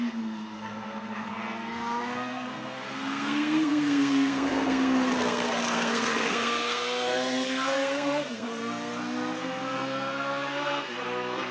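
Ford Cosworth DFV 3.0-litre V8 of a 1977 Tyrrell P34 Formula 1 car running on track. The engine note rises and falls through the corners, with two sudden drops in pitch, about eight and a half and ten and a half seconds in, as it changes gear.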